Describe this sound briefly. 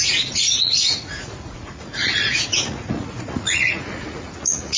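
A flock of lovebirds, mostly Fischer's lovebirds, chattering with many high-pitched, overlapping chirps that come in busy spells with short lulls between.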